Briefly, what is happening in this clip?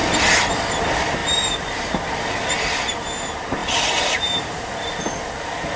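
Rebuilt Battle of Britain class steam locomotive (a three-cylinder Bulleid Pacific) running slowly, heard from on board.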